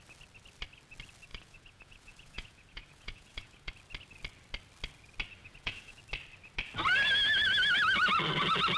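A Camargue horse neighing once, a loud, long whinny with a quavering pitch that falls away at the end, over a steady run of sharp clicks, about three a second.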